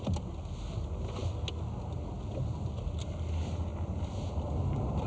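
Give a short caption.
A car driving along at about 60 km/h: steady engine, tyre and wind noise, growing gradually louder.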